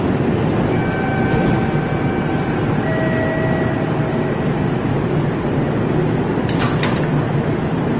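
Kintetsu electric train standing at the platform, its on-board equipment giving a steady low hum. A few held chime-like tones sound one after another in the first half, and a short clatter of knocks comes about six and a half seconds in.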